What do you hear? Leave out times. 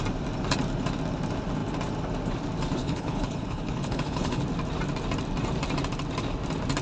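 Cargo truck's engine running steadily while driving on a paved road, with frequent short clicks and rattles throughout.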